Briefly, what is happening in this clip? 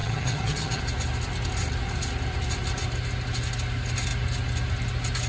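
Electric water pump of a hydropneumatic pressure system running steadily with a low hum as the tank pressure builds.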